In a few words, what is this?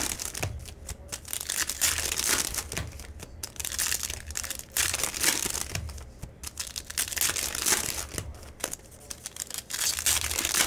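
cellophane wrapper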